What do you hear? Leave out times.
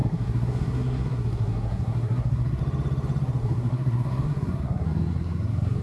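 Motorcycle engine running at low revs with an even, rapid beat.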